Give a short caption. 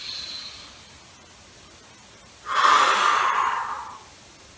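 A man's slow, deep breathing in a paced breathing exercise.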